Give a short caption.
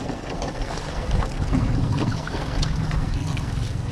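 Four-stroke outboard motor of a small fishing boat running steadily as a low hum, with water and wind noise over it.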